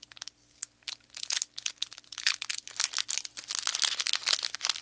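Thin clear plastic sleeve crinkling and crackling as it is worked open by hand to free a metal dog tag. The crackles are sparse at first and come thick and fast from about one and a half seconds in.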